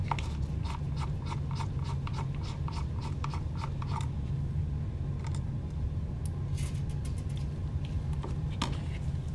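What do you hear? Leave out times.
Phillips screwdriver turning small screws out of a printhead circuit board.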